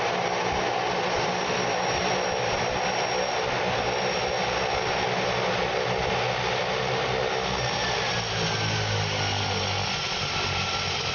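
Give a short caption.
Twin turboprop engines (Pratt & Whitney Canada PT6A) of a de Havilland Canada DHC-6 Twin Otter running as the plane taxis in after landing.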